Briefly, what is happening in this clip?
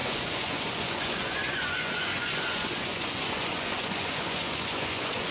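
Heavy rain pouring steadily onto a lawn and a wooden deck: an even, dense hiss of falling rain.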